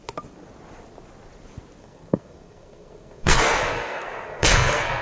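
Kazatskie double-blast firecracker going off on top of the snow: two loud bangs about a second apart, each trailing off in a fading echo.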